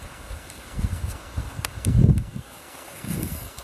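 Wind buffeting the microphone in uneven low rumbling gusts, the strongest about halfway through, with a few faint clicks.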